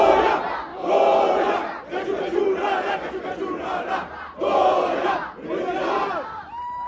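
A football team shouting a team chant in unison: a run of loud group yells, the first two the loudest, dying away about six and a half seconds in. A single steady high tone follows near the end.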